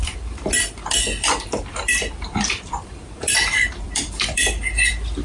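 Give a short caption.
Fork clinking and scraping against a plate while eating, in many short, irregular clinks with brief gaps between them.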